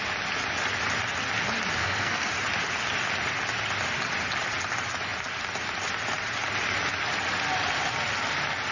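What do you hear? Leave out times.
Audience applauding steadily, the dense patter of many hands clapping at once.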